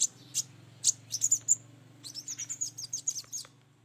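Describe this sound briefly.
Sogon birds singing: repeated short bouts of very fast, high chattering trills with brief pauses between them.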